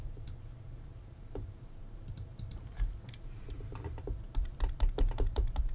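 Keys tapped on a computer keyboard: scattered single clicks, then a quick irregular run of them in the last two seconds, over a low steady hum.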